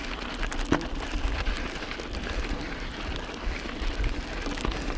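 Mountain bike tyres crunching over a loose, rocky gravel trail, with frequent small clicks and knocks from stones and the bike's frame, and a sharper knock about a second in. A low wind rumble on the microphone runs underneath.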